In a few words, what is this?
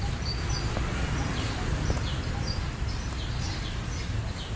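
bird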